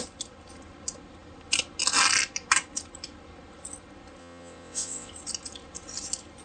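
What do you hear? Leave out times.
A knife slitting and peeling the plastic wrap off a small product box.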